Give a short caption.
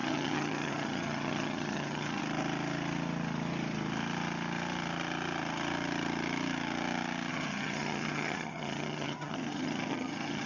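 Small engine of an Al-Ko T14 ride-on lawn mower running hard as it drives through mud, its pitch rising and falling with the throttle.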